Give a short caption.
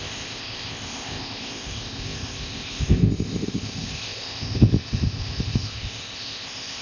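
Aerosol can of spray adhesive hissing in long, steady passes as it coats a car headliner board and its fabric.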